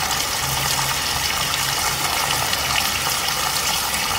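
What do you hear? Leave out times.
Spring water running steadily from an open pipe fitting, a thin stream splashing onto rocks.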